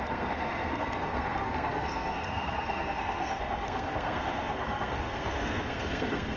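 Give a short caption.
Running noise of a JR West 207 series electric train at speed, heard from just behind the driver's cab: a steady, loud rumble of wheels on rail.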